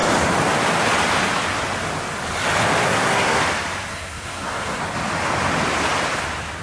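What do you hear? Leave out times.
Ocean waves washing in on a shore.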